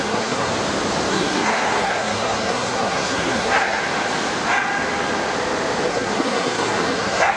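Dogs barking and yelping, about four short pitched calls a few seconds apart, over the steady din of a crowded exhibition hall.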